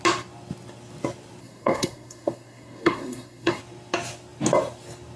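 Spatula scraping and tapping against the rim and inside of a stainless steel saucepan while thick chocolate cream is scraped out into a glass dish: a string of light knocks and scrapes, about two a second, some with a brief metallic ring.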